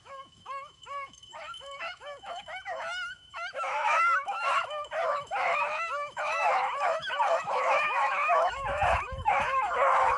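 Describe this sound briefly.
A pack of beagles baying and yelping on the run, several voices overlapping.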